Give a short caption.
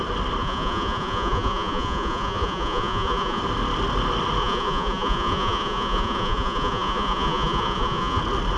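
ATV engine and drivetrain running at a steady cruising speed, with a steady high-pitched whine over the engine's rumble.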